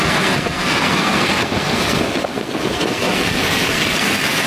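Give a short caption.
Metal part of a car dragging and scraping along the asphalt, a continuous harsh grinding as it throws sparks.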